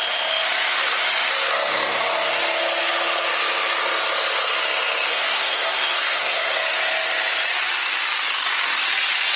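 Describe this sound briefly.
A few light clicks and knocks as the plywood is clamped down.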